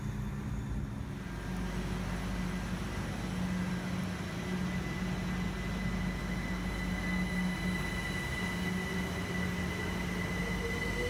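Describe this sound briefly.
Electric multiple-unit trains at a station platform. First comes a dense low rumble of a passing train.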